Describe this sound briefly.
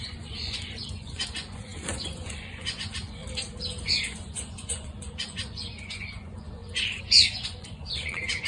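Chickens clucking, with many short high chirps and a trill.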